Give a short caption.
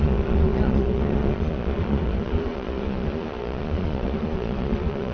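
Tugboat's diesel engine running steadily underway: a low drone with a steady hum, over a continuous rush of water past the hull.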